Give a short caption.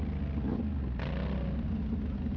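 ATV engine running on a trail ride, its revs rising and falling.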